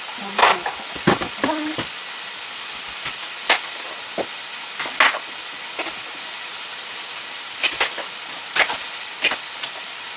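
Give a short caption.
Kitchen knife cutting a Granny Smith apple on a cutting board: scattered sharp knocks and cuts.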